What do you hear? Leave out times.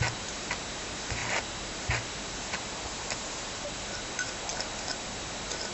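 Irregular light clicks and ticks from a grooming tool working through a Shih Tzu's long coat, over a steady hiss.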